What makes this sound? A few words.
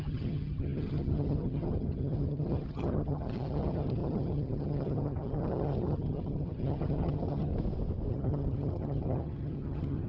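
wind and snowboard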